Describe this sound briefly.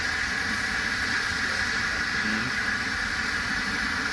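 Funke Bengalux 200 Bengal fire pot burning with a steady hiss.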